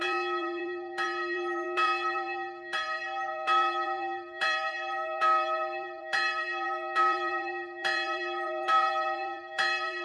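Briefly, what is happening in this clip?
A single 135 kg church bell with an E strike note, cast in 1927 by László Szlezák, swinging on a hand-pulled rope.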